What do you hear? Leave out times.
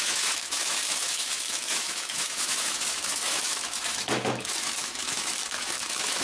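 Crinkling of a thin plastic bag of bunashimeji mushrooms being handled.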